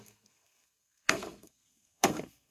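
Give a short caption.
Machete chopping green bamboo poles.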